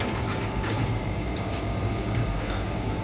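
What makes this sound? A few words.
machine hum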